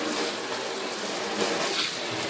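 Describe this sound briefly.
Tap water running steadily onto an aluminum bow sight in a stainless-steel sink, rinsing off oven cleaner and the dissolved black anodizing.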